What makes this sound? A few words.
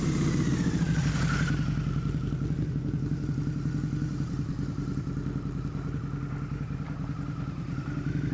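motorcycle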